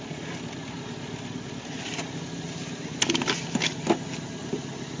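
A quick cluster of sharp knocks and taps against the boat about three seconds in, as a hooked gar is pulled up off the trotline and handled. Under it runs a steady low rumble.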